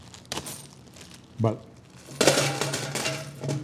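Coins rattling in a small metal noisy-offering pail. There is a single clink about half a second in, then a dense jingling shake lasting about a second and a half near the end.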